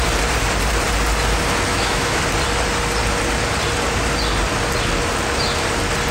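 Steady rain falling on a garden, a soft even hiss, with a faint short high chirp every second or so.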